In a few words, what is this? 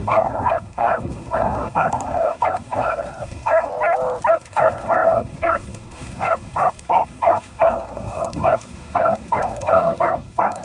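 beagle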